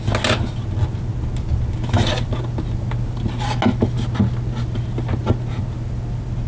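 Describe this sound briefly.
Cardstock on a cardboard box being pressed and smoothed into the corners by hand: scratchy paper rubbing and scattered light taps and clicks.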